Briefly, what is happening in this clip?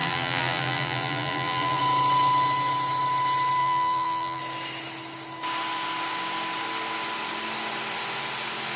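Nantai NTS709 common-rail injector test bench running a diesel injector test, a steady mechanical running sound with steady tones.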